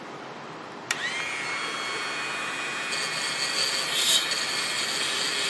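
A handheld rotary tool clicks on about a second in and spins up to a steady high whine. About two seconds later its brass wire wheel starts scrubbing against a blower switch held in a vise, cleaning burnt hot spots and rough edges off the switch.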